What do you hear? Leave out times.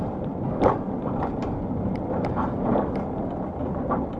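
Road noise from a motorhome on the move, heard from inside the cab.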